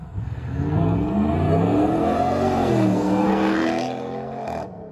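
2019 Ram 1500 Laramie pickup with its muffler and resonator deleted, accelerating hard away under throttle: a loud exhaust note that climbs in pitch, dips briefly, climbs again, then falls away near the end.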